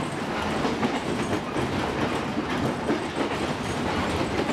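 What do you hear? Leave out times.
Running sound of a JR Kyushu 415 series 500-subseries electric multiple unit, heard from inside the passenger car: a steady drone of motors and wheels on the rails.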